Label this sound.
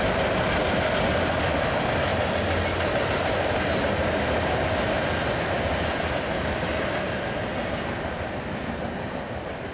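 freight train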